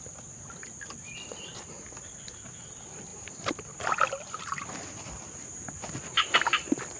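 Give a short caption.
Water splashing and sloshing in a shallow stream and leaves rustling as hands reach into the water and push through ferns, in irregular bursts. A steady high-pitched insect drone runs underneath.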